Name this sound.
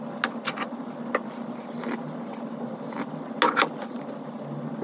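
pen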